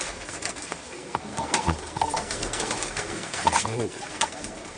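Domestic pigeons cooing in a loft, low calls about two seconds in and again near four seconds, with scattered rustles and clicks of a pigeon being handled.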